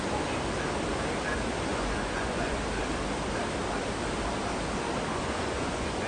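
Steady rushing and churning of a large cruise ship's foaming wake, the water thrown up by its azipod propulsion.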